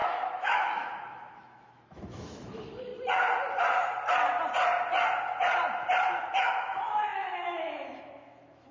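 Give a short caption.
A dog barking over and over in quick runs of short barks, echoing in a large indoor arena.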